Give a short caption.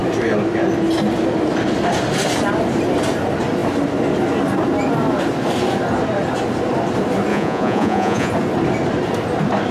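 Amtrak Coast Starlight passenger train rolling along the track, heard from on board: a steady rumble with scattered clicks and rattles from the wheels and car.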